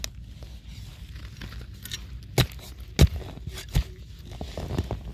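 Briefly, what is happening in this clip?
Dry forest leaf litter crackling and rustling, with a dozen or so sharp, irregular snaps.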